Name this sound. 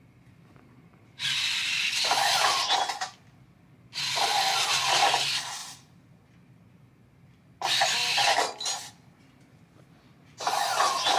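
servo motor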